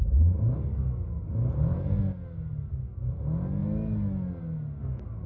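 BMW car engine revved in park: a short rise and fall in pitch around two seconds in, then a bigger rev to about 6,000 rpm that peaks about four seconds in and falls back toward idle.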